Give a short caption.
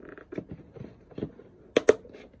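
Dishes being washed by hand in a plastic basin: a scrubbing brush scraping and metal spoons and knives clattering, in bursts with short pauses between them.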